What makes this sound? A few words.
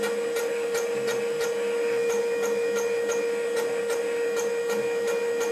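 CNC mill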